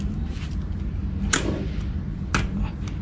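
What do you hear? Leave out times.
Barnacles being pried and snapped off a small sea turtle's shell by fingers and fingernails.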